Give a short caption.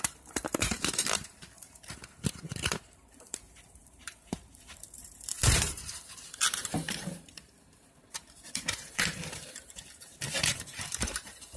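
Paper cone of a blown car loudspeaker being torn and picked apart by hand: irregular rustling, crackling tears in runs, with sharp clicks and short pauses between.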